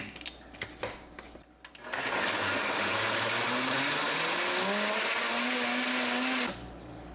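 A few clicks and knocks as the blender jar is set on its base, then a countertop blender runs loudly for about four and a half seconds blending greens and water, its motor pitch climbing as it speeds up, and cuts off suddenly.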